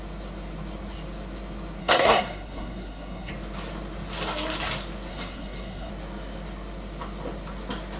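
Kitchen utensils being handled: one sharp clatter about one and a half seconds in, the loudest sound, then a shorter, softer scrape near the middle and a few light clicks.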